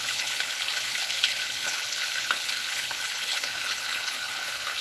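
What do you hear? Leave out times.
Boneless chicken thighs frying in olive oil over a carrot and onion sofrito in a frying pan: a steady sizzling hiss dotted with many small crackles of spattering oil.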